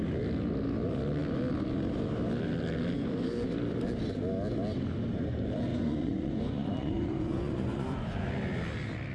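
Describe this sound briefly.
A field of off-road dirt bikes revving at a race start.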